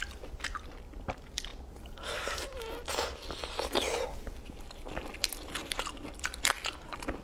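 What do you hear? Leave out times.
Cooked red shrimp being peeled and eaten, picked up by a clip-on microphone: many small clicks of shell cracking and being pulled apart, with crunching bites and chewing.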